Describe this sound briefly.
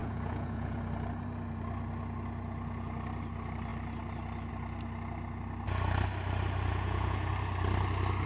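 Swaraj 744 XT tractor's three-cylinder diesel engine running steadily under load while pulling a cultivator through the soil.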